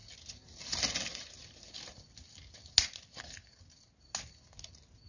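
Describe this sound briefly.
Dry twigs and brushwood snapping and crackling in irregular sharp cracks, with rustling between them, as sticks are broken off the bushes to feed a small twig fire that is just catching.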